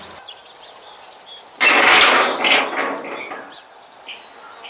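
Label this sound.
birds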